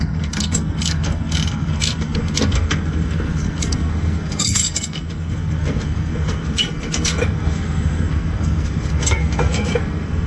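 Socket wrench ratcheting and metal tools clinking as the 18 mm caliper bracket bolts are undone on a rear brake, a run of quick clicks followed by scattered clinks, one louder about four seconds in, over a steady low hum.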